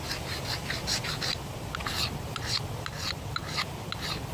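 Ferro rod (fire steel) struck repeatedly with a knife to throw sparks onto resin tinder: a run of short, sharp scrapes, coming faster and more regularly in the second half.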